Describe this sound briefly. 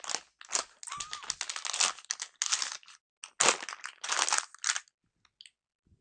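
Irregular crinkly rustling and scratching as small kittens clamber over a shaggy rug and fleece blanket.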